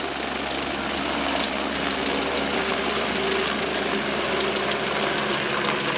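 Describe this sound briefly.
Agusta A109 medical helicopter's rotor and twin turbines running loud as it climbs away overhead. Its tones sweep lower as it passes over and departs.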